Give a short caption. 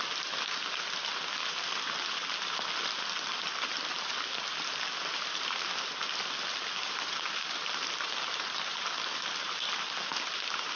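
Steady rain falling on forest leaves, many small drops heard as scattered ticks over an even hiss.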